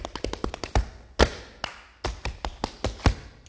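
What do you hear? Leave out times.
Tap shoes striking a wooden stage floor in a fast solo tap dance: dense, rapid strings of taps and heel drops, broken by a few brief pauses.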